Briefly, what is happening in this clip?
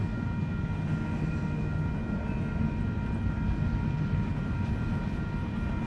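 Double-stack intermodal container train rolling past at speed: a steady rumble of steel wheels on the rails, with a few faint, thin, steady high tones over it.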